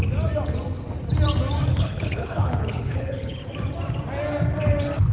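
A basketball dribbled repeatedly on a hardwood gym floor, under indistinct voices of players calling out.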